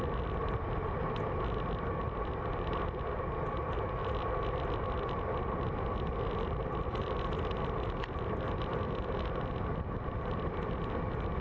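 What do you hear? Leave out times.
Steady rush of wind on a GoPro Hero 3's microphone as a road bike rolls at speed downhill. A constant hum runs underneath.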